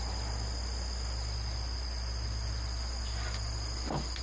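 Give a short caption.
A steady high-pitched, cricket-like tone runs throughout.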